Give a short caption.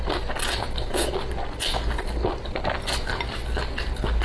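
Close-miked eating: wet chewing and slurping of mouthfuls of cold shredded-kelp salad with rice, with wooden chopsticks clicking and scraping against the rice bowl.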